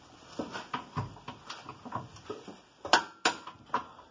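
Irregular metallic clicks and knocks of a hand tool working on a control-arm mounting bolt, with three sharper knocks near the end.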